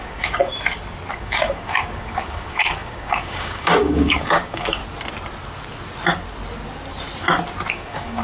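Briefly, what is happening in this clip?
Eating by hand: wet chewing and mouth clicks.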